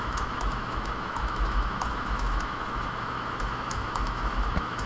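Typing on a computer keyboard: a run of quick, irregularly spaced key clicks, with a faint low hum underneath.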